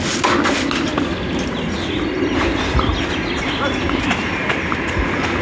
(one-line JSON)
{"title": "Zürich, Mythenquai, Schweiz - Tennisplatz, Sand", "date": "2004-06-20 11:35:00", "description": "Spiel, Linienflugzeug, Strassenbahn, Zug.", "latitude": "47.35", "longitude": "8.53", "altitude": "409", "timezone": "Europe/Zurich"}